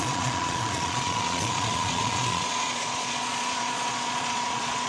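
Airbrush compressor running with a steady whine and a constant hiss of air, with a low rumble that fades out about halfway through.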